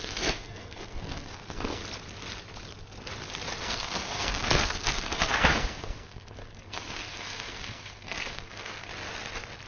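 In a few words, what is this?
plastic bag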